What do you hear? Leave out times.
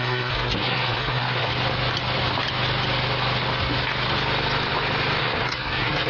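Pothole-filler mixer running steadily, churning a batch of cold-mix bitumen filler, with a constant low hum and a dense gritty rattle throughout.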